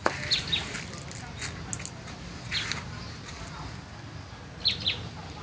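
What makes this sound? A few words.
bird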